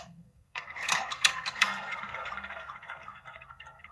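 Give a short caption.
Plastic balls rolling one at a time through a plastic building-block marble run, each run a rattling roll through the tubes and spiral funnels that ends in clacks as the ball drops and knocks into the balls lined up in the bottom track. About five such runs, with quiet gaps between them and a couple of single sharp clicks.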